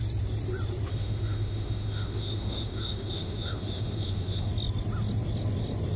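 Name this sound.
insects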